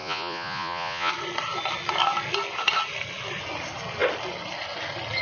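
A spatula stirring sliced sayote and corned beef in a pan over a light sizzle, with a few sharp knocks of the spatula against the pan.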